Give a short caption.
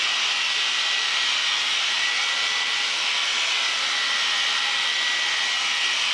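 Corded electric sheep shears running steadily as they clip through a ram's wool, a constant high buzz with a steady whine.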